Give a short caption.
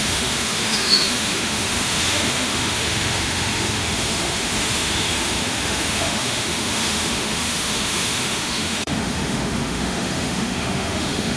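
Steady hiss of ghevar batter frying in hot ghee in metal rings, over a continuous street traffic background.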